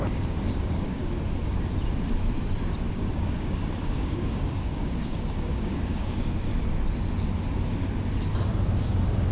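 Low, uneven outdoor rumble, rising and falling in level without a clear rhythm, with a few faint high chirps over it.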